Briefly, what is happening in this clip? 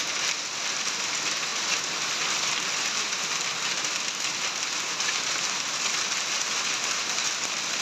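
Heavy rain pouring steadily onto muddy ground and plants.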